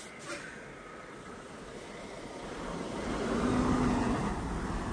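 Volvo semi-truck's diesel engine running, getting louder over a couple of seconds about halfway through, with a steady low drone.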